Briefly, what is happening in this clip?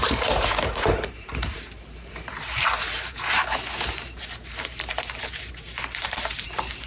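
Soft, irregular rustling and crinkling of a clear plastic diary cover and a plastic sticker storage file being handled, with paper diary pages turned and smoothed flat.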